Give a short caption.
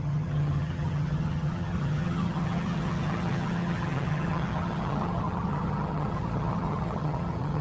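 Toyota Hilux Vigo's engine heard from inside the cabin while driving.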